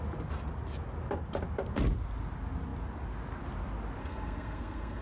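A 2017 Ford Transit van's door is shut with one loud, heavy thud a little over one and a half seconds in, after a couple of lighter clicks. A steady low rumble runs underneath.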